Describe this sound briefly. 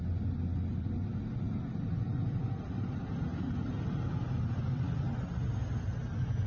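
Komatsu mining haul truck's diesel engine running with a steady deep drone as the truck drives past.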